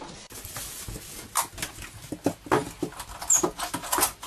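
Front-door lock and handle being worked: a run of irregular clicks, knocks and rattles, with a short high squeak about three and a half seconds in.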